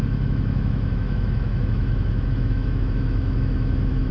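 Piper PA-46 Malibu's single piston engine running at low taxi power, a steady low hum with no change in pitch.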